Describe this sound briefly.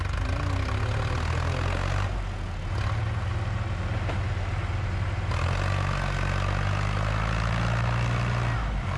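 Tractor diesel engine working hard under heavy load while pulling a soil-laden trolley up a loose sandy slope. Its note stays steady.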